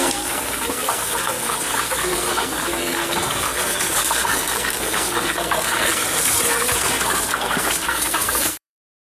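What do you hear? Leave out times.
Hot oil sizzling and crackling as battered food deep-fries in a large pan.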